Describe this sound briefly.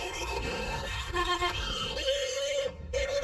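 Multi-tone telolet bus horn playing a quick tune, one held note after another.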